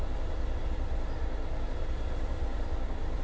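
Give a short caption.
Class 66 diesel-electric locomotive's two-stroke V12 engine idling while the locomotive stands, heard as a steady low rumble with a faint hum.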